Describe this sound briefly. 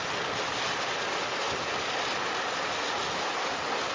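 Steady, loud rush of wind buffeting the microphone, mixed with road noise from a moving vehicle.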